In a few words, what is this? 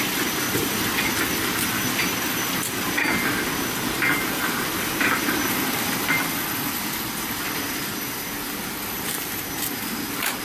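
packaging machine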